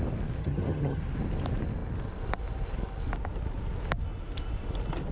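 Wind buffeting the microphone of a handlebar-mounted action camera on a moving bicycle, a steady loud rumble, with a few sharp clicks scattered through it.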